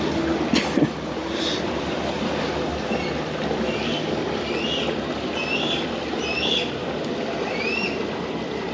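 Steady rumble of a small motorboat running past on calm water, with a couple of sharp clicks about half a second in. Short, high, rising chirps come about once a second through the second half.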